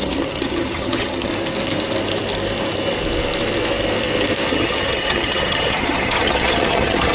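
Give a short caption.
N-scale model train running along the track: a steady small-motor whirr with a constant hum, and rapid clicking from the wheels on the rails.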